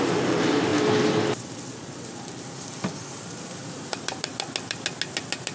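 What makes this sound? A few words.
griddle frying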